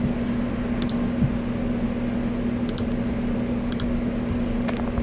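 Three sharp computer clicks, each a quick double tick like a button pressed and released, about half a second in, about two and a half seconds in and about three and a half seconds in, over a faint steady hum.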